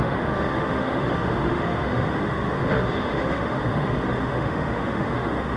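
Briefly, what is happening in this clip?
Car driving along a paved road, heard from inside the cabin.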